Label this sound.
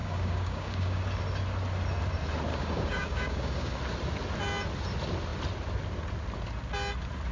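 diesel engine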